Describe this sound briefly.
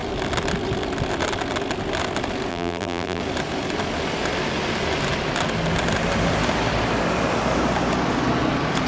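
Steady wind and road noise from riding a Brompton folding bicycle on a city street.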